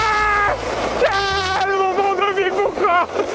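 A man's long, excited shouting: one held yell at a steady pitch, then a string of drawn-out, wavering cries.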